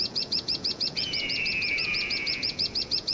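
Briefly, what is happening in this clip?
Eagle calls repeating in a loop.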